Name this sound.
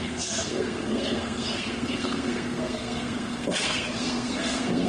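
dog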